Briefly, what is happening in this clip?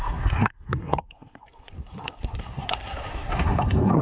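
Muffled underwater water noise around a submerged camera housing: sloshing and gurgling with a few sharp knocks.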